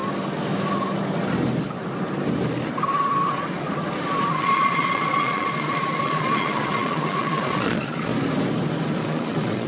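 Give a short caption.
Honda Civic 1.4 at racing speed, heard from inside the cabin: the engine runs steadily under load over road noise.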